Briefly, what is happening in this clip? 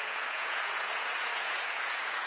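Audience applauding: steady clapping after a point in a table tennis match.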